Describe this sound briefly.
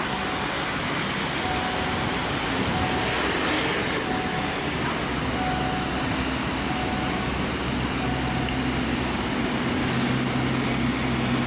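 Diesel locomotive's engine running with a steady low drone as it approaches hauling a passenger train, growing gradually louder as it comes near.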